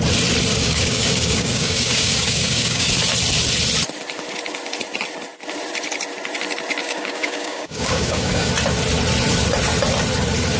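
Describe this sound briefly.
Beef pieces sizzling in hot oil in a pan while a wooden spatula stirs and scrapes them.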